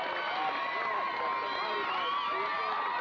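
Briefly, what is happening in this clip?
Crowd of many young players' voices chattering and shouting over one another on a football sideline.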